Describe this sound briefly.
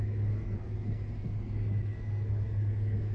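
KTX high-speed train running at speed: a steady low rumble with a constant deep hum.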